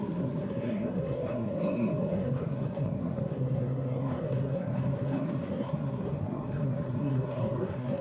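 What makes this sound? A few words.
bus engine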